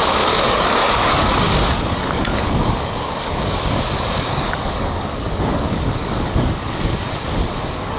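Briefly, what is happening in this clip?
Ice shove: sheets of broken shore ice pushing and piling up, a steady hissing, tinkling crackle of shards grinding over one another.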